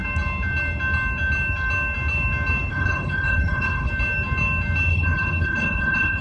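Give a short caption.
Railroad grade-crossing warning bell ringing steadily in a fast, even pulse while the crossing gates are down, warning of an approaching train. A low rumble runs underneath.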